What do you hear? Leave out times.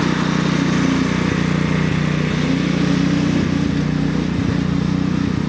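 Sears Craftsman lawn tractor's 14 hp Kohler engine running at a steady, unchanging pitch under throttle.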